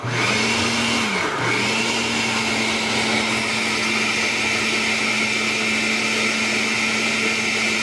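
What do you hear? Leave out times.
Oster 14-speed countertop blender running, its motor churning a thick fruit smoothie in a glass jar.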